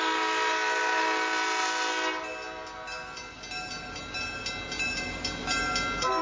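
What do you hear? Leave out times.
An approaching locomotive sounds a chime warning chord for a grade crossing.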